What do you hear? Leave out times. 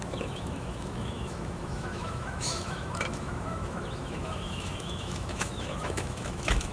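Outdoor background noise with faint bird chirps, and a few sharp clicks as metal tongs set grilled chicken wings down on a ceramic plate.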